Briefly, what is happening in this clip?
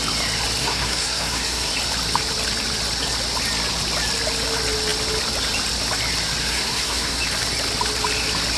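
Steady trickle of flowing stream water, with faint calls now and then in the background.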